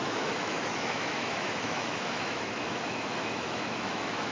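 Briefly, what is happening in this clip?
Shinkansen train noise at a station platform.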